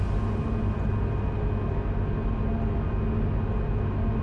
Stadt-Mitte, Düsseldorf, Deutschland - Düsseldorf, Schauspielhaus, big stage
On the big stage of the theatre.
The sound of the stage and light ventilation. Some small accents by background steps and doors from the sideways.
This recording is part of the intermedia sound art exhibition project - sonic states